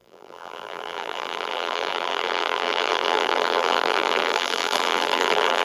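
Recorded ocean waves played through an Amazon Echo Dot's small speaker: a steady rush of surf that swells gradually louder over several seconds.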